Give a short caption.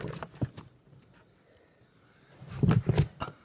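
A bobcat caught in a foothold trap growling.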